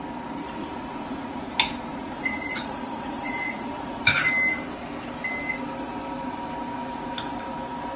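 Knife and fork clinking and scraping on a porcelain plate while food is cut, with a few sharp clinks. Four short high tones come about a second apart in the middle.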